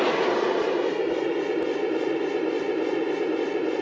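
A steady rushing noise with a faint hum in it, easing off slowly.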